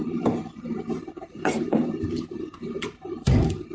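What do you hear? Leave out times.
Kitchen knife chopping red capsicum on a wooden chopping board: a handful of separate knocks of the blade on the board.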